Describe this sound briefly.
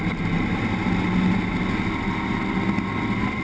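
Dirt-track modified race car's V8 engine heard from the in-car camera inside the cockpit, running under race power.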